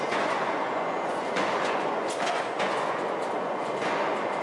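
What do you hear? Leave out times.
Forging machine working a red-hot nickel-alloy bar: loud, continuous machinery noise packed with rapid, irregular metal knocks, over a faint steady high whine.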